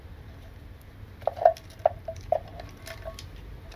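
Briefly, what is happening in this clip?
Timing chain and cam sprockets of a GM Ecotec L61 engine clinking as they are worked loose and lifted out by hand.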